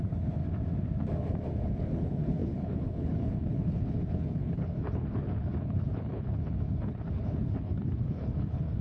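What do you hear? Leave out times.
Steady wind noise buffeting an action camera's built-in microphone at road speed, with the CFMoto 250NK's single-cylinder engine humming underneath as the motorcycle cruises on a wet road.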